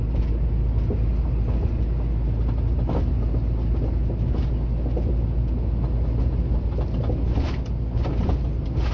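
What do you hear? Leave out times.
Inside a moving truck's cab at highway speed: a steady low engine and road drone.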